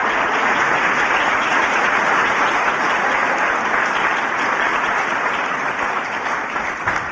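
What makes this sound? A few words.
applause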